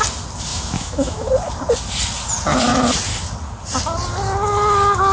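Hens clucking as they peck at a treat: a few short clucks, a stronger call about three seconds in, and one long call held at a steady pitch near the end.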